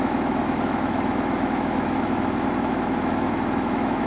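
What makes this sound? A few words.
washing machine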